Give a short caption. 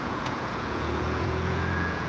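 Otokar Kent 290H city bus pulling in and idling at a stop.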